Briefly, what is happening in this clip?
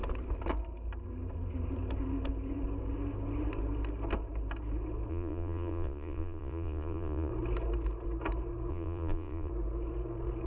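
Wind buffeting the microphone of a GoPro on a moving bicycle, a heavy steady rumble, with tyre and road noise and sharp rattling clicks from bumps.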